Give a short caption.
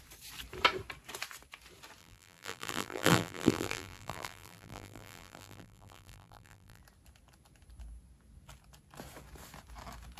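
Ration packaging being handled.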